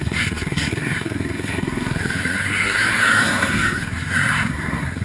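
Honda motocross bike's engine running steadily at low revs, with a mild rise in level about two and a half seconds in.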